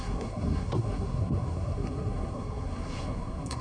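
Low, steady car-cabin rumble with a few faint clicks and taps.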